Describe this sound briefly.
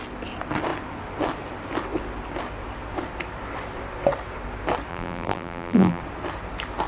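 Close-up eating sounds: crisp crunching on a raw bok choy leaf and chewing, in many short irregular crunches.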